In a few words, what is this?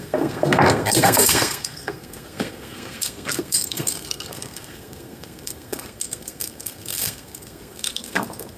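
hand tools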